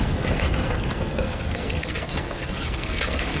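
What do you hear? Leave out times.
Mountain bike riding along a bumpy grass farm track.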